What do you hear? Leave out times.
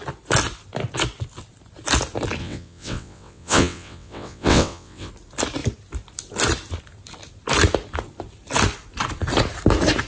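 Glossy slime being squeezed and pulled by hand out of an ice cube tray, making irregular sticky clicks and crackles.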